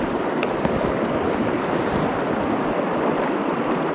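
Steady rushing of a fast, shallow river current running over rocks.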